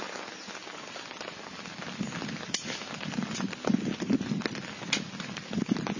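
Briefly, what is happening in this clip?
Steady rain falling on pond water.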